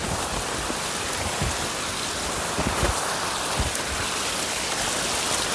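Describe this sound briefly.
Wind buffeting the microphone in irregular low thuds over a steady rushing noise.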